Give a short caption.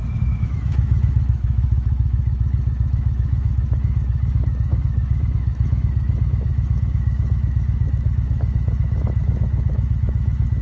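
Motorcycle engine running steadily as the bike is ridden along, heard from the rider's seat: a steady low engine sound with no break.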